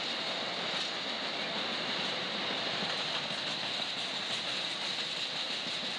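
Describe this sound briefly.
Container wagons of a freight train rolling past at speed.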